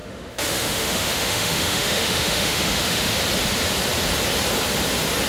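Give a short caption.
Ocean surf breaking and foam washing up the shore, a steady rushing noise.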